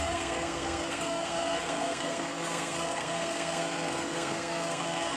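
Biomass gasifier plant machinery running steadily: a constant mechanical drone with several steady hum tones over a broad rushing noise, from the pellet-feeding bucket elevator and the gasifier's equipment.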